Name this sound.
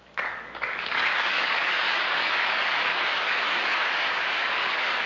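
audience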